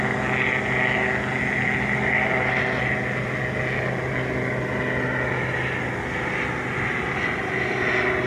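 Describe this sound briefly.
Engine and propeller of a Moyes/Pitman Dragonfly ultralight tug plane running steadily overhead at towing power, pulling a hang glider aloft.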